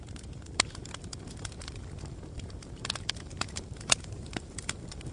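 Wood fire crackling in a fireplace: a steady low rumble of burning with frequent small snaps and pops, and two louder pops, about half a second in and a little past halfway.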